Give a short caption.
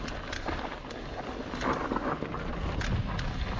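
Mountain bike running down a rough dirt trail: a steady rush of wind on the microphone and a rumble from the tyres, with frequent sharp clicks and rattles from the bike over the bumps.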